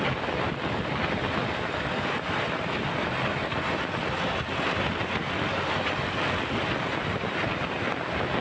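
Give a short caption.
Wind and road noise from riding on a Yamaha Serow 250 motorcycle, its single-cylinder four-stroke engine running beneath the rush of air, the engine note rising and falling now and then.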